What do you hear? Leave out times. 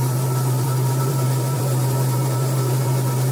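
Steady running noise of a DED hybrid machine during laser cladding, laying metal powder into a milled pocket: a strong constant low hum with faint steady tones and a hiss above it, unchanging throughout.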